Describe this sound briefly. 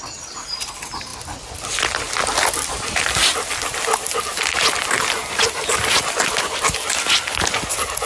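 A German Shepherd panting, with footsteps crunching on a gravel track.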